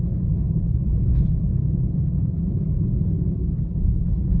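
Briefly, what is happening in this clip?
Steady low rumble of a moving car's road and engine noise heard inside the cabin, with a few faint clicks.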